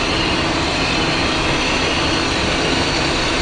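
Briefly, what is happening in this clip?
Cessna Citation XLS's twin Pratt & Whitney PW545 turbofans heard inside the cockpit, running steadily at low power with a high whine over a hum.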